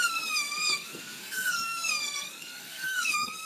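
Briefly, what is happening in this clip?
Small angle grinder with a sanding disc running steadily against the edge of a wooden ring.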